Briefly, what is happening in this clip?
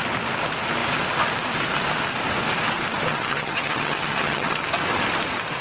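Hailstones and rain pelting a paved street: a loud, steady, dense patter of countless small hits.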